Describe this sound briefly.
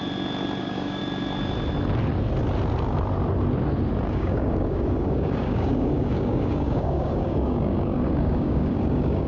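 CH-53 heavy-lift helicopter running.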